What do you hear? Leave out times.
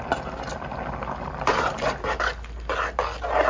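A metal spoon stirring thick ground masala paste into a metal pot of cooked vegetables and dal, in uneven strokes with wet scraping and light clinks against the pot.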